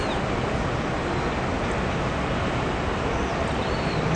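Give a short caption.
Birds chirping in short arching calls over a steady haze of outdoor background noise.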